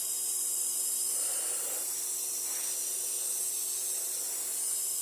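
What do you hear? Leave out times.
MFJ-4275MV switching power supply running with its cover off: a steady high hiss over faint steady hum tones. There is no crackling "frying" from the capacitors on this side of the board, which seems quiet, so these capacitors don't sound like the bad ones.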